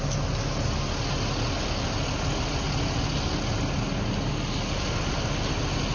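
Vehicle engine idling steadily, a continuous low hum.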